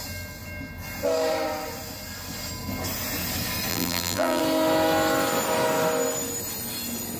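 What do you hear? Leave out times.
VIA Rail passenger train's locomotive horn blowing the long-long-short-long grade-crossing signal on its approach, over a level-crossing bell ringing steadily.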